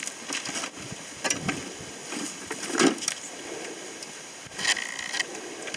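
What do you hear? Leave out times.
Absima Sherpa RC rock crawler clambering over loose stones and gravel: scattered clicks and knocks of rock under its tyres and chassis.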